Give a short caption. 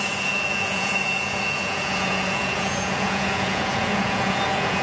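Freight cars of a BNSF intermodal train, flatcars carrying highway trailers and containers, rolling past at speed: a steady rumble and roar of steel wheels on the rails.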